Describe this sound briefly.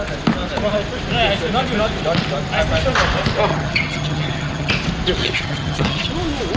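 Basketball bouncing on an outdoor hard court, irregular thuds of dribbling through the play, with players' voices calling out over it.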